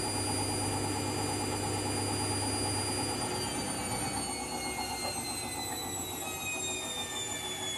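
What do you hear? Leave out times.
Candy washing machine's motor spinning the drum up during its Smart Check Up diagnostic test.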